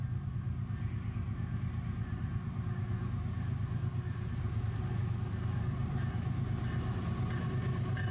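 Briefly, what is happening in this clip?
Two Canadian National diesel-electric locomotives approach and pass under power.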